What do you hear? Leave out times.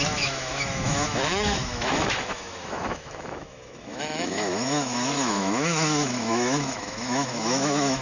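Yamaha motocross bike engine heard from on board, revving up and falling back over and over as the rider works the throttle and gears around a dirt track.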